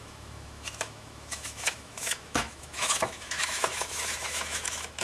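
Paper banknotes being leafed through and counted out by hand: soft, irregular rustles and flicks of the bills, starting about half a second in.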